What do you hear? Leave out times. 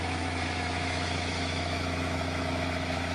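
Heavy road-building machine's diesel engine running steadily at a constant level.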